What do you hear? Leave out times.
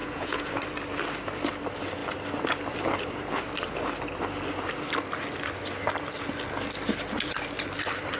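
Biting and chewing of raw fruit pieces dipped in sambal rujak: scattered crunchy bites and chewing, over a faint steady hum.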